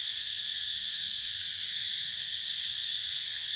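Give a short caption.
Loud, steady chorus of insects: a continuous high-pitched drone that holds without pause or change.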